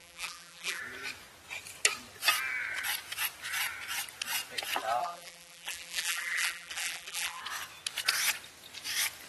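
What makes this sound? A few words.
peeler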